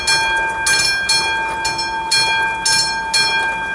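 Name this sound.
crossing bell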